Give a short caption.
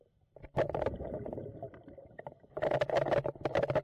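A diver breathing through a regulator underwater.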